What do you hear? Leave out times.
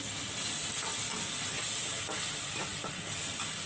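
Onion, chilli and tomato sauce sizzling in a metal wok just after a little water is poured in, the sizzle slowly easing.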